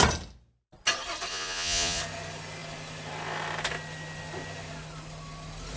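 A door bangs shut, then after a brief gap a car engine starts and runs steadily.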